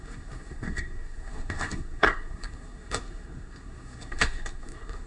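Glossy Select Soccer trading cards being flicked through and laid down onto stacks on a table: about six irregular sharp clicks and slaps of card on card.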